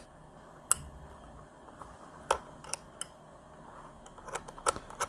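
Light clicks and taps of hands working on the plastic casing of a power bank being taken apart, a few scattered at first and then coming in quick succession near the end.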